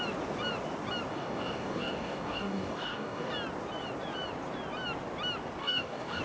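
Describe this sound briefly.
Ocean surf washing steadily.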